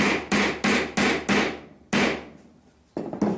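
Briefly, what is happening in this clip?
Steel-headed Japanese hammer tapping the two members of a wooden halving joint down into each other, driving the joint together.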